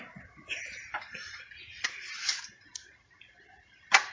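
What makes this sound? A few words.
clicks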